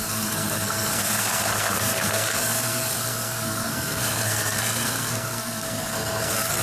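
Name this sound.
vacuum cleaner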